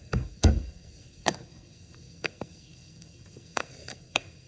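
Handling a tub of slime: two dull thumps in the first second as a hand presses into the slime in its plastic tub, then about half a dozen scattered sharp clicks as the slime and tub are worked.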